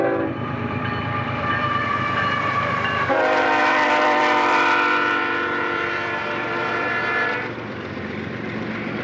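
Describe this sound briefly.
Freight train diesel locomotive horn: two short blasts.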